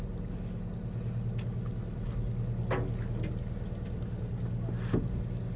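A fishing party boat's engine running steadily, a low even hum, with a few brief faint sounds over it.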